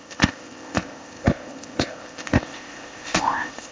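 A gloved hand striking the flat blade of a metal avalanche shovel laid on top of an isolated snow column: six sharp taps, mostly about half a second apart with a slightly longer gap before the last. These are the loading taps of an Extended Column Test, checking whether a fracture in the snowpack will propagate.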